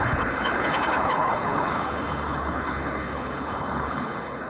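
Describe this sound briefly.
Road traffic on a two-lane highway.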